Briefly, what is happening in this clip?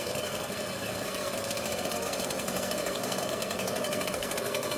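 Backpack leaf blower's engine running steadily at high throttle, blowing out a trailer floor.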